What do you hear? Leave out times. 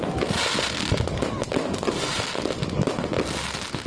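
Fireworks display: a dense, irregular run of sharp bangs from bursting shells over continuous crackling.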